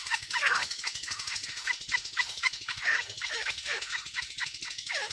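Caged francolins calling: a busy series of short harsh chips and repeated downward-sweeping calls, several birds overlapping.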